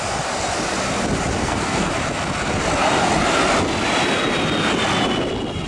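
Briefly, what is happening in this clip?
Airbus A330 twin-engine jet airliner passing low overhead on landing approach.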